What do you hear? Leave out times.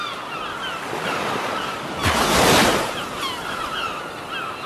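Sea surf breaking on a rocky shore: a continuous wash of foam.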